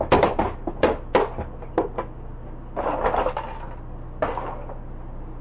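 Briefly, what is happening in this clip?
Plastic Tonka toy tow truck cracking and snapping under a boot pressing down on it.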